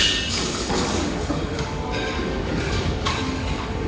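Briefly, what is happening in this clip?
Restaurant dining-room background noise.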